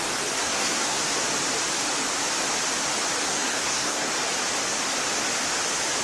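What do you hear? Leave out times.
Heavy tropical rainstorm over rainforest: a steady, dense hiss of rain pouring down.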